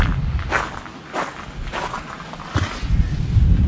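Footsteps on gravel at a walking pace, about one step every two-thirds of a second, over a low rumble on the microphone.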